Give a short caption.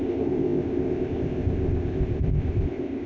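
Steady low drone from the bow hummer (guangan) on a big Balinese bebean kite, heard under gusty wind rumbling on the microphone.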